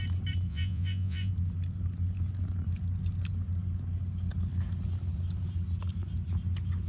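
People eating grilled chicken with gloved hands: scattered small clicks and rustles over a steady low hum. A rapid run of short chirps, about four a second, stops about one and a half seconds in.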